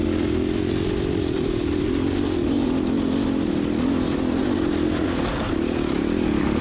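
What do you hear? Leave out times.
Husqvarna dirt bike engine running steadily under load, heard from on the bike, its pitch rising and falling continually as the throttle is worked climbing a rocky trail.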